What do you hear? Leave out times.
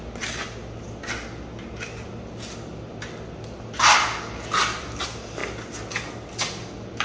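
Steel trowel scraping and spreading wet cement patch compound over a concrete subfloor: about twenty short scraping strokes at an irregular pace.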